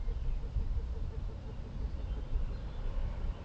croatian tel and radio building
rubber bands in the wind in front of the Croatian radio, in the framework of UBU workshop